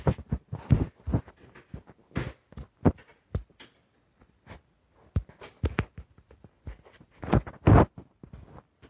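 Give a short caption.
Irregular bumps, taps and rubbing of fingers on a handheld phone or tablet close to its microphone.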